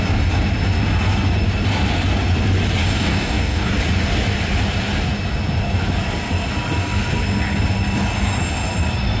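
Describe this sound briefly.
Freight cars (flatcars loaded with waste containers) rolling past at close range: a steady rumble of steel wheels on the rails.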